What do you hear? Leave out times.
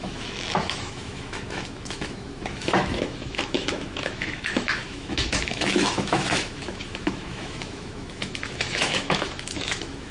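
Plastic shrink wrap crinkling and tearing as it is peeled off a cardboard iPad box, with scattered taps and clicks as the box is handled and opened.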